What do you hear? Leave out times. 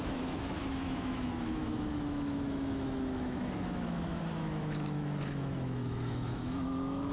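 Motorcycle engine at speed on a race track, heard onboard under heavy wind rush.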